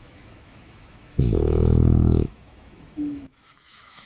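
A dog's low, drawn-out growl lasting about a second, followed a moment later by a short, higher whine.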